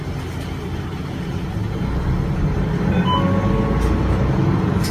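The 6HK1 inline-six turbo-diesel of an Isuzu Erga Mio bus, heard from the rear seat inside the cabin, pulling away and accelerating; it grows louder about two seconds in.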